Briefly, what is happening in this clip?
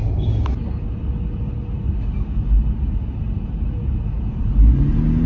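Car cabin noise while driving: a steady low rumble of engine and road.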